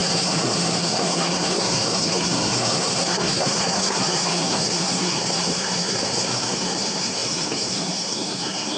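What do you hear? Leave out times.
Small lake waves lapping and splashing, with a steady high hiss underneath.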